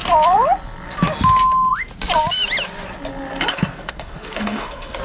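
Baby's sound-making toys: short whistle-like tones and pitch glides, one held flat and then hooking upward, among clicks and a brief rattling burst about two and a half seconds in.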